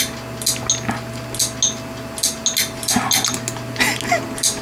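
iBook G3 laptop clicking and ticking irregularly, two to four sharp clicks a second, over a faint steady hum.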